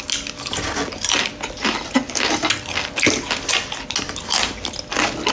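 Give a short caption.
A person biting and chewing crisp deep-fried potato slices.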